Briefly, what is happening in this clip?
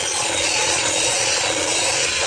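Sabichi electric hand mixer running steadily, its twin beaters creaming butter and sugar in a glass bowl.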